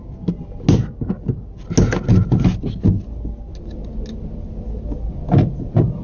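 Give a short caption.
Irregular knocks and clacks, some sharp and loud, as the plastic back cover panel of a twin-tub washing machine is handled and pressed into place.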